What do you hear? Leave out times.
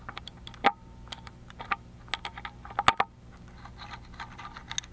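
Steel lock pick clicking and scraping against the spooled magnetic pins inside a Miwa EC cylinder lock under light tension from a tension wrench, while probing for pin 2. Irregular sharp ticks, a few louder ones.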